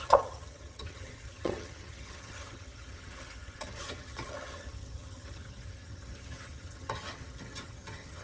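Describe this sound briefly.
Gobi Manchurian being stirred in a pan: fried cauliflower florets are tossed through the thick sauce with a slotted spatula. A low sizzle runs under irregular scrapes and knocks of the spatula against the pan.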